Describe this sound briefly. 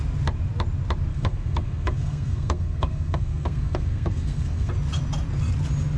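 Heavy cleaver chopping roast pork on a round wooden chopping block.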